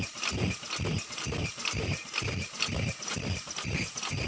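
Automatic 3-ply flat face mask making machine running, its mechanisms cycling with an even clacking of about three knocks a second.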